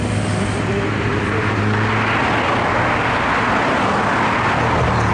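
Road traffic: a vehicle engine hums steadily while a car passes by, its tyre noise swelling and then fading in the middle.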